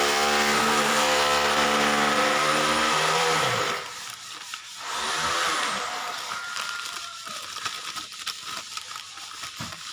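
A motor whirring loudly, its pitch sliding down as it stops about three and a half seconds in. Fainter scattered clicks follow.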